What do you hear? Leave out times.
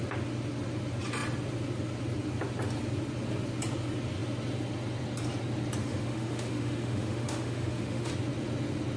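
Steady low machine hum with an even hiss, broken by scattered light clicks and taps as ingredients and a utensil touch a stainless steel pot.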